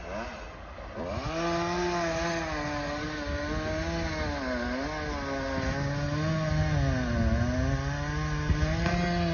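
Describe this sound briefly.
Two-stroke chainsaw running at full throttle while cutting into the trunk of a large tree. Its pitch drops sharply again and again as the chain bogs down in the wood, and climbs back each time.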